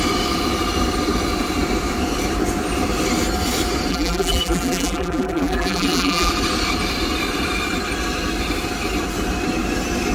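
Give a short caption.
Harvey C14 bandsaw with a 3/16-inch blade running and cutting through a small wooden blank.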